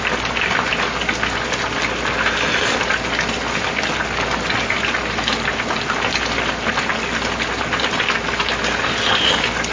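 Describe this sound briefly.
Big stainless-steel stockpots of pork-backbone soup with dried radish greens (siraegi ppyeo-haejangguk) boiling on the stove: a steady bubbling with many small pops.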